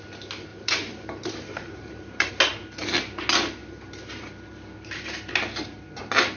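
A spoon scraping and knocking against the inside of a metal wok in irregular strokes while stirring pieces of chicken coated in ginger-garlic paste.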